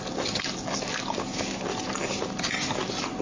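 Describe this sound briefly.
Close-miked eating of spicy braised beef bone marrow: wet chewing and mouth smacks with many short clicks as the marrow is scraped out and sucked from the bone.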